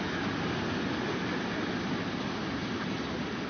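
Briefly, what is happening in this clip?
Container freight train's wagons rolling past, a steady loud rumble of steel wheels on the rails.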